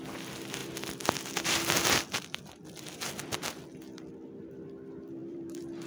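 Rustling and crinkling of a fleece blanket as a hand strokes a cat and handles its paw, loudest in a burst with a few sharp clicks early on, then in softer bouts, over a faint steady hum.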